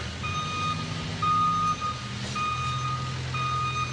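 Construction vehicle's back-up alarm beeping, four half-second beeps about a second apart at one steady pitch, over the low steady drone of its engine.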